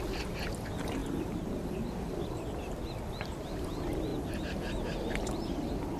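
Water sloshing around the legs of someone wading through shallow water, with a run of short, high bird calls from about two seconds in.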